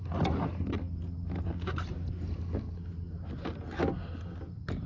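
Scattered knocks, clicks and rustles from a landing net holding a snakehead being handled against a plastic kayak, six or so sharp taps over a low steady hum.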